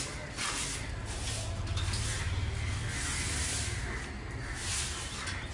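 Hissing, rushing noise from the puffed-rice roasting process, swelling and fading in several surges over a steady low hum.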